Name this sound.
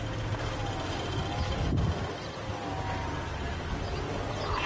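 pigeon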